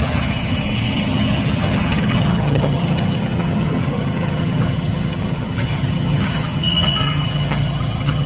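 Road traffic passing on a wet road: car and motorcycle engines running with a steady low hum and hiss. A brief high tone sounds about six and a half seconds in.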